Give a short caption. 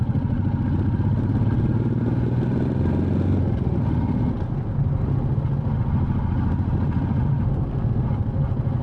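Motorcycle engine running steadily while riding, with a continuous low throb of its firing pulses.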